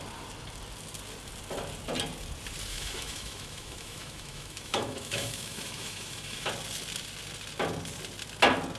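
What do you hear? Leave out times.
Sausages sizzling on the grate of a gas grill, with short clicks of metal tongs as they are turned.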